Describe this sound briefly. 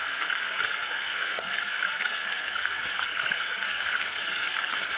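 Moving water rushing and splashing over rocks, heard from an action camera submerged in its waterproof housing. A steady rush with spells of sharper splashing.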